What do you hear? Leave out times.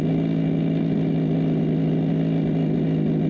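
Radio-controlled Zlin Z50 model plane's .46-size engine running at a low taxi throttle, with a couple of short blips.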